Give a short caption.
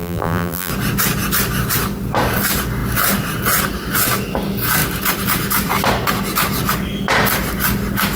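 Santoku knife chopping red onion on a plastic cutting board.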